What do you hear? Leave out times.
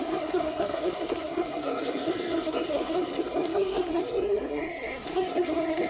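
Simulated diesel engine running steadily from an RC construction model's sound module, with a fast, even rattle.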